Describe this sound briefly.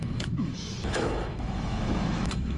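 Curtainsider trailer's metal curtain buckles being hooked under the rail and snapped shut by hand.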